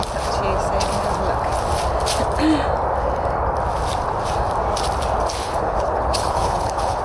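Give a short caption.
A clear plastic bag crinkling and rustling as it is handled, over a steady outdoor hiss, with a few faint bird chirps.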